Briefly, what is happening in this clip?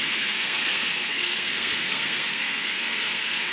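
Storm of downburst strength.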